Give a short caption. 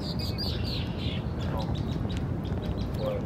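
Songbirds in the trees calling.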